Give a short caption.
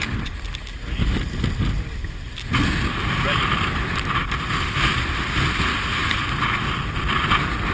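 Wind buffeting the microphone and water rushing and splashing along the hull of a J30 sailboat heeled and sailing hard upwind.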